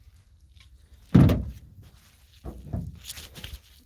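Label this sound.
wrench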